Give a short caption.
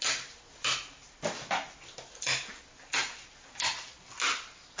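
Soft rustling as a hockey card box is handled and opened.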